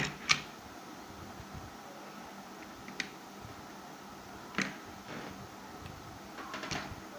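Stationery (a marker, scissors, a glue stick) set down into a quilled-paper organizer, making a series of sharp clicks and knocks against the paper coils and the tabletop: two close together near the start, a stronger one midway and a small cluster near the end, over faint room hiss.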